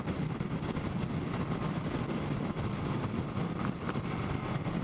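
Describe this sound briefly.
Motorcycle engine running at road speed, heard under steady wind rush on the camera microphone, the engine note shifting a few times with the throttle.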